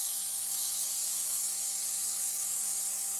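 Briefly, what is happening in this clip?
MIG welding arc from a UR10 collaborative robot's welding torch laying a straight bead.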